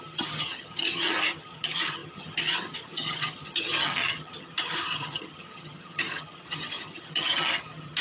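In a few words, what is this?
ladle stirring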